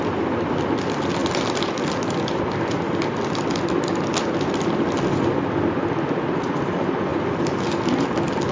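An irregular run of light, quick clicks over a steady hiss and hum of room noise.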